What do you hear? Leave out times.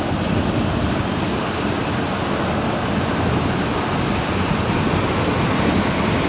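Boeing 929 Jetfoil hydrofoil passing at speed on its foils: the steady noise of its gas turbines and waterjets with a thin high whine, growing louder as it draws level.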